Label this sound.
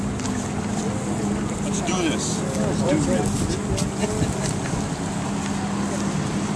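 outboard motor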